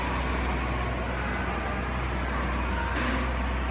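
Steady low hum with an even background noise, like traffic or a fan heard in a room, and a brief soft noise a little over two and a half seconds in.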